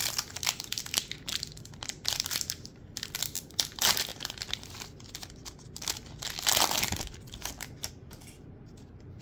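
Foil wrapper of a Panini Select football card pack being crinkled and torn open by hand, crackling in several louder bursts and dying down over the last second or so.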